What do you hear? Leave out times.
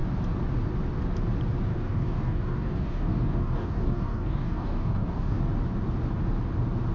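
Steady road and wind rumble inside the cabin of a 2021 Mazda MX-30 electric car driving on the motorway. The drive motor makes no engine note.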